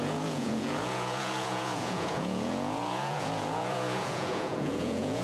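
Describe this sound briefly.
Off-road UTV race buggy's engine revving up and down over and over as the throttle is worked.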